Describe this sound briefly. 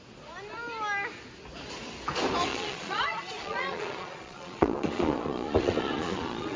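Bowling-alley clatter: sharp knocks and crashes of balls and pins.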